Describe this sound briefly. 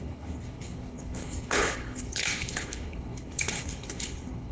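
Freshly made plain powder blocks crushed by hand.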